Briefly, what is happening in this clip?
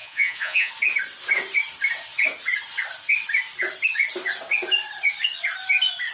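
Young yellow-vented bulbul (trucukan) singing in rapid strings of short, bright chirps.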